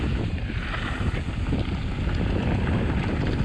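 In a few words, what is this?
wind noise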